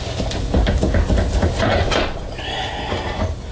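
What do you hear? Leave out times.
Irregular clicks and knocks of a new bearing carrier being wiggled and pushed into a Mercury Optimax outboard's lower-unit gear housing over the propeller shaft.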